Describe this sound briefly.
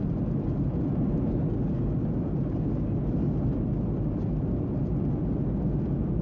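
Steady cabin noise of an airliner in flight, engine and rushing air heard from inside the cabin as an even, low roar.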